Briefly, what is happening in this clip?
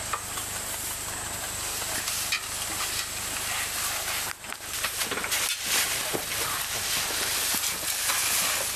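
Rustling and crackling of dry rice stalks being handled, with many small clicks.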